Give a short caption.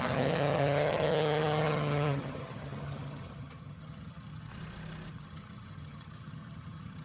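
Land Rover turbo-diesel engine labouring off-road.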